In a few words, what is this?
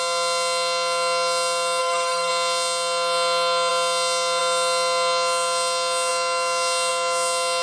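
warning siren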